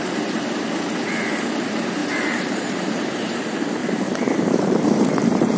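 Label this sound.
traffic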